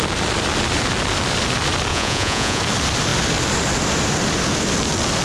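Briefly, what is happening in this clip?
Loud, steady rush of wind over the camera microphone as a BASE jumper flies fast through the air.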